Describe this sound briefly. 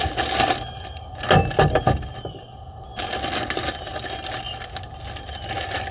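Metal hand tools clicking and clattering on engine bolts and brackets in irregular runs.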